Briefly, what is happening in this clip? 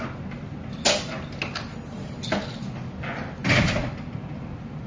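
Irregular sharp knocks and clicks, about six in all, some with a short scrape after them: hands handling wooden cake-support dowels and tools.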